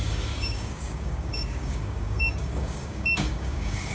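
Veterinary pulse-oximeter monitor beeping once per heartbeat, four short high beeps a little under a second apart, as it tracks the anaesthetised dog's pulse. A steady low hum runs underneath, and a sharp knock comes near the end.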